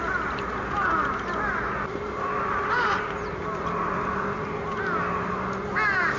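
Wintering waterbirds calling in a chorus: many overlapping short rising-and-falling calls, one louder burst of them about six seconds in, over a faint steady hum.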